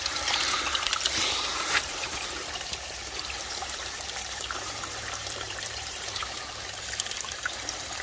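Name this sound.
river water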